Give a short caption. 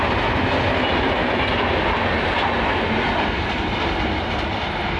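An express train of LHB passenger coaches approaches and passes close by at speed.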